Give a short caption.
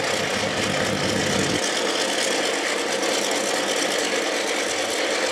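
B-29 Superfortress's Wright R-3350 radial engine running steadily at idle just after start-up.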